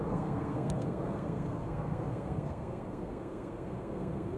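Jet engines of a twin-engine Boeing airliner climbing out after takeoff: a steady low rumble that slowly fades as the aircraft draws away.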